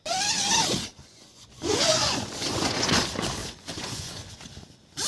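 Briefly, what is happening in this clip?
Zippers being pulled and tent fabric handled while a tent is pitched. The sound comes in a series of short bursts, each starting and stopping abruptly, with silent gaps between them.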